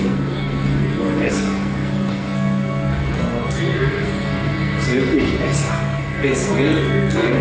Altstadt-Nord, Köln, Deutschland - Cologne, Museum Ludwig, machines by Andreas Fischer
Inside the museum in the basement area - during an exhibition of sound machines by artist Andreas Fischer. Here a machine on a long pole, with a rifle, a speaker horn, and a mechanism that moves the bowls of a mala. In the backgound the sound of other machines and visitors.
soundmap nrw - social ambiences, topographic field recordings and art places
Cologne, Germany, 26 December 2012, ~14:00